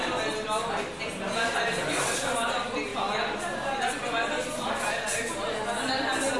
Im Café Lila in Regensburg. Innenaufnahme.